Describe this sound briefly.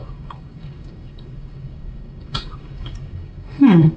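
Soft clicks and faint ticks as a person eats a chewy taffy candy and handles candy at the table.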